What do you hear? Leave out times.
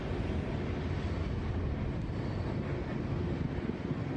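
Steady loud rushing noise.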